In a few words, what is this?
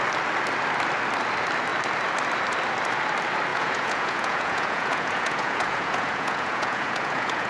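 applause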